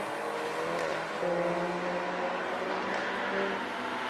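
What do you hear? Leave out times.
Several road cars passing one after another through a racetrack corner. Their engines overlap and rise and fall in pitch as they go by, over a steady rush of tyre and road noise.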